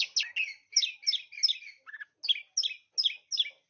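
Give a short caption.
Long-tailed shrike (cendet) singing hard: fast runs of short, sharp chattering notes and whistles, broken by brief pauses. It is the excited, aggressive 'narung' singing of a bird in high breeding condition.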